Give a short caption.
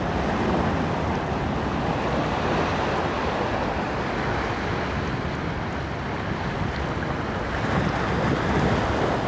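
Sea surf washing over a rocky shore, with wind buffeting the microphone.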